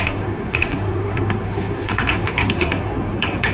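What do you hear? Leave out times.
Typing on a Keychron Q60 mechanical keyboard with Gateron G Pro 2.0 Red linear switches, Cherry-profile dye-sub keycaps and a CNC aluminium gasket-mount case. The keystrokes give a soft, muted clack ("kotokoto") in quick runs broken by short pauses, over a faint steady low hum.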